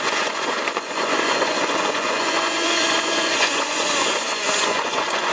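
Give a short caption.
Off-road vehicle's engine and cabin noise on a rough stony track, played sped up, so the engine sounds high-pitched like a power tool, its revs rising and falling over and over.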